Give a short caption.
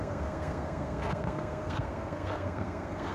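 MTR M-Train electric multiple unit heard from inside the car, running and slowing as it nears a station.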